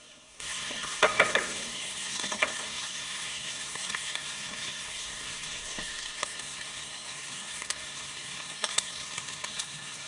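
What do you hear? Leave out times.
Food sizzling in a frying pan.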